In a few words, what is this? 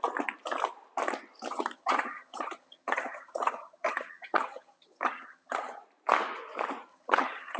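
animal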